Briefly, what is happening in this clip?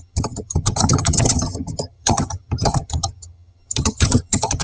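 Typing on a computer keyboard: irregular runs of quick keystrokes broken by short pauses.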